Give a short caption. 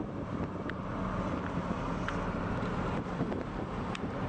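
Diesel engine of a loaded MAN tractor unit pulling a tri-axle tipper semi-trailer, driving off and growing louder as it comes close and passes.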